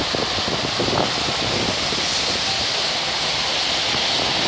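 Steady rushing of strong wind buffeting the microphone, mixed with road traffic noise, with gusty buffeting over the first couple of seconds.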